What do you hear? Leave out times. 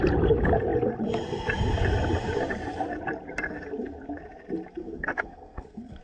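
Scuba diver breathing through a regulator underwater.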